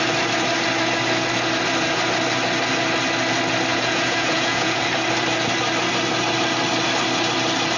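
Metal lathe running steadily under power, its motor and gear train giving an even whine of several tones, while a turning tool takes a test cut along a bar to check whether the lathe turns straight.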